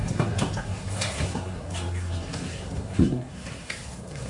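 Small clinks and scrapes of tableware as people eat by hand from metal and ceramic plates and bowls, a drinking glass set down on the table among them. One brief louder knock about three seconds in.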